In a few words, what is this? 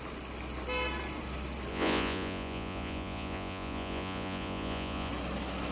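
wheel loader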